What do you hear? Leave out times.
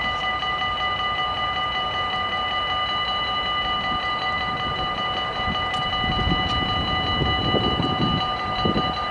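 Level-crossing warning bells ring steadily.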